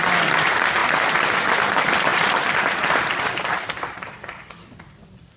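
Audience clapping, a dense patter of many hands that dies away about four to five seconds in.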